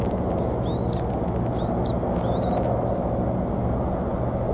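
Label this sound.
eaglet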